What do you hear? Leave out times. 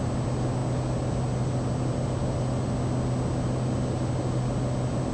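Steady drone of the Cessna 208 Caravan's PT6A turboprop engine and propeller in flight, heard from the cockpit, a strong low hum under an even rush of noise, with a faint thin high-pitched tone above it.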